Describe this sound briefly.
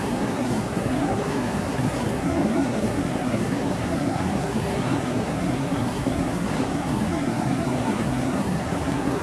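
Steady rush of a waterfall's water pouring and splashing.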